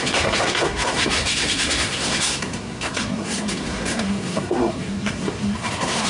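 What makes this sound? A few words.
paintbrush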